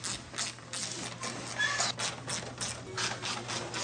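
Hand tool clicking in quick, irregular strokes as the belly pan's fasteners are undone, with short rattles from the pan. A steady low hum runs underneath.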